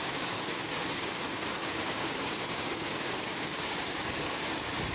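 Heavy rain pouring down in a steady, loud rush.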